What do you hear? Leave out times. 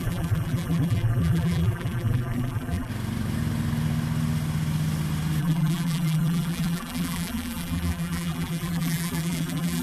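Riding lawn mower's 6.5 hp Briggs & Stratton four-stroke petrol engine running steadily while mowing tall grass.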